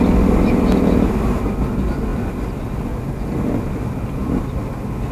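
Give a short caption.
Engine and road noise heard inside a moving car's cabin.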